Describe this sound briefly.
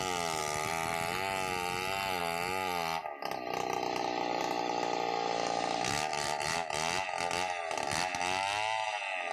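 Gasoline chainsaw ripping lengthwise along a large acacia log, its engine pitch wavering up and down as the chain takes and sheds load.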